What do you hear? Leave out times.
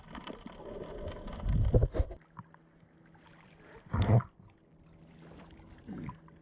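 Muffled water sounds from an action camera at and below the sea surface: gurgling and swishing.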